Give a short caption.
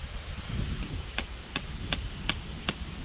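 Tent peg being hammered into gravel ground to anchor an awning guy rope.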